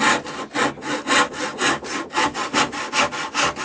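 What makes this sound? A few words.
handsaw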